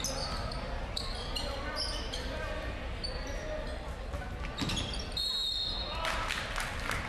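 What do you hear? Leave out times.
Basketball being dribbled on a hardwood gym floor, with many thudding bounces over the steady chatter and calls of spectators in the large, echoing gym.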